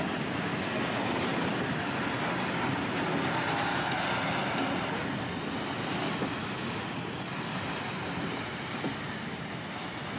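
Freight wagons rolling past on the rails, wheels rumbling with a few sharp clicks, the sound fading as the end of the train moves away.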